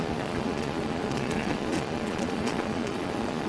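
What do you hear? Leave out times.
Steady running noise of a Boeing 737 heard in its cockpit while taxiing onto the runway, with light, irregular rattling clicks.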